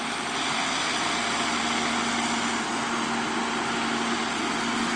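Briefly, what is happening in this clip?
John Deere 7530 Premium tractor's six-cylinder diesel engine running steadily under load while ploughing.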